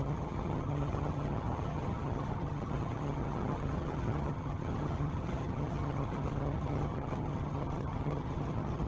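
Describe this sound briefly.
Steady rush of wind and road noise from a vehicle driving at about 67 km/h on a paved highway, heaviest in a deep rumble, as picked up by a vehicle-mounted camera's microphone.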